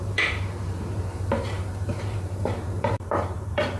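Spatula scraping and knocking against a nonstick frying pan while fried yam pieces are tossed with grated coconut: about eight separate strokes, the first the loudest.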